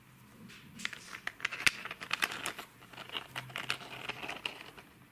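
Hard plastic clicking, rattling and scraping as a plastic toy car is handled and slid onto the deck of a plastic car-carrier truck, with a sharp click about two seconds in and a last click near the end.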